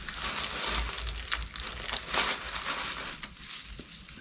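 Plastic wrapper of a ground beef package crinkling in a series of short bursts as handfuls of raw ground beef are pulled out of it.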